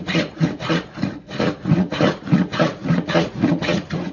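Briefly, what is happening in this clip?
Stanley No. 39 dado plane cutting a 3/4-inch dado across the grain of a board.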